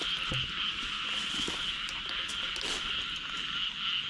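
A dense chorus of frogs calling steadily at night, with a few short clicks scattered through it.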